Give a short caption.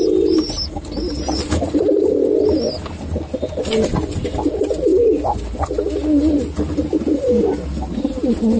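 Domestic pigeons cooing in a loft, a repeated low warbling coo.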